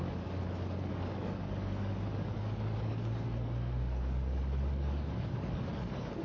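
Car driving in heavy rain, heard from inside the cabin: a steady hiss of rain on the roof and windscreen and water under the tyres over a low engine hum, which swells between about three and five seconds in and then eases off.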